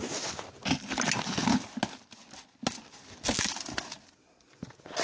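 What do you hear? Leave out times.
A cardboard shipping box being opened by hand: packing tape tearing and cardboard rustling in irregular short bursts with pauses.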